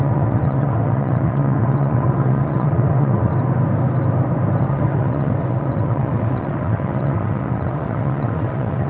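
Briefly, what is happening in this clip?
A steady low rumble that eases slightly.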